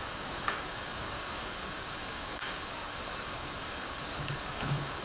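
A single sharp snap about halfway through from a small electric wire welder sparking as silver wire and 0.15 mm nichrome wire ends are touched to its contact to fuse them. A few much fainter ticks come before and after.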